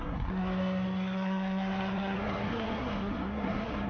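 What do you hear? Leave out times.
Opel Commodore A race car's straight-six engine running hard, heard loud from inside the car.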